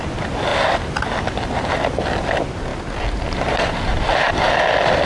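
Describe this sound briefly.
Irregular rustling and crackling as a spinning reel is cranked and a lure is dragged in through bankside grass and weeds.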